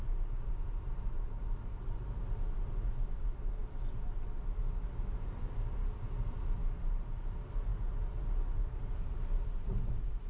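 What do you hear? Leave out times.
Steady road noise inside a Tesla's cabin on a wet road: a low rumble with a hiss of tyres on wet pavement, and no engine sound.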